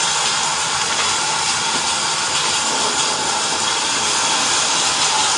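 Steady rushing hiss with no breaks, from a storm sound recording.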